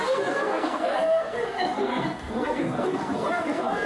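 Several men's voices talking over one another in lively group chatter.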